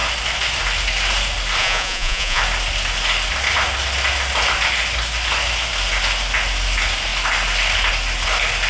Tallinn, Kopli, manhole
manhole at slope near street
Tallinn, Estonia, 17 April